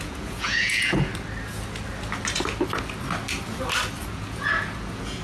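Handling noise from plastic spinning fishing reels being set down and picked up: a scatter of sharp clicks and taps. About half a second in there is a brief, louder sound that slides down in pitch.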